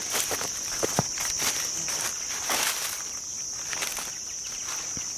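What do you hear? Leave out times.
Insects droning steadily at a high pitch, with dry fallen leaves crunching and crackling underfoot at irregular intervals.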